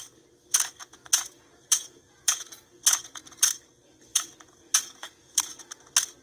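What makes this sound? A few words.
clicking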